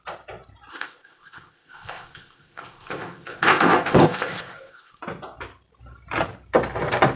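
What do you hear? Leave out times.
Small plastic action-camera mount parts being handled and fitted together: scattered clicks, knocks and rustles.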